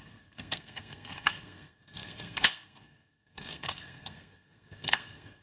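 Knife slicing through a red onion onto a wooden cutting board: a string of uneven sharp taps, a few a second, with a short pause about three seconds in.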